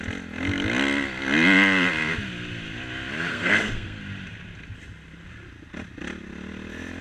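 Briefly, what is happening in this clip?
2011 Suzuki RM-Z250 four-stroke single-cylinder motocross engine under riding load, revving hard and backing off several times as it accelerates down straights and slows for corners, with clicks and knocks from the bike over the track.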